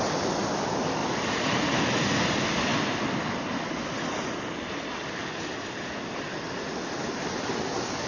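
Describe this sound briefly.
Lake Michigan waves washing in through slush ice onto a frozen shore, swelling and easing in three long surges.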